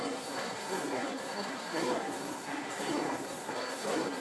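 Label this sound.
workshop noise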